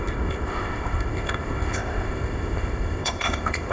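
Light metallic clicks and clinks as an Allison transmission on a transmission jack is worked up into place under a truck, with a short cluster of them a little past three seconds in, over a steady low hum.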